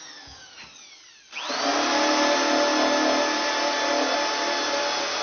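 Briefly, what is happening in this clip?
Electric DeWalt drill spinning an abrasive disc against the painted steel edge of an air cleaner housing, cleaning it up for welding.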